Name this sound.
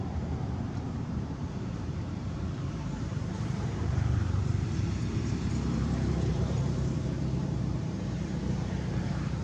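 traffic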